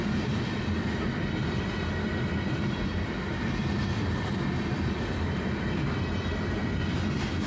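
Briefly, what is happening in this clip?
Loaded open-top hopper cars of a CSX wet phosphate rock train rolling steadily past at speed, steel wheels running over the rails.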